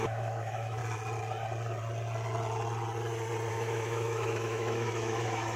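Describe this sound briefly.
Portable pulse-jet thermal fogging machine running continuously as it sprays insecticide fog, a loud, steady low-pitched drone.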